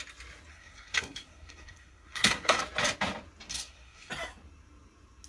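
Plastic panels of an office laser printer being handled: a run of short clacks and knocks, the loudest cluster a little past the middle.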